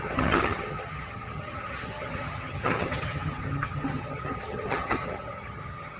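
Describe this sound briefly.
Hitachi Zaxis 110 hydraulic excavator's diesel engine running steadily under a steady high whine as the machine tracks and works its boom and bucket through palm fronds, with sharp cracks and knocks scattered throughout.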